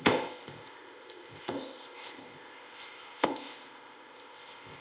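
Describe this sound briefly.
A large kitchen knife cutting cooked meat on a plastic cutting board.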